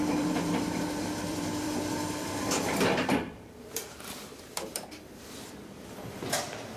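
Cibes platform lift's drive motor humming steadily while the car travels, then stopping with a short clatter about three and a half seconds in. A few separate clicks and knocks follow.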